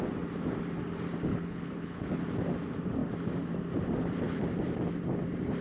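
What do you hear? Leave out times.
A boat's engine running steadily as a low, even drone while under way, with wind buffeting the microphone in gusts over it.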